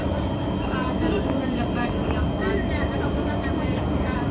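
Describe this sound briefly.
Ride noise heard inside an MRT train carriage as it pulls out of a station and runs on elevated track. Steady electric whine and hum from the train under a constant rumble of wheels on the rails.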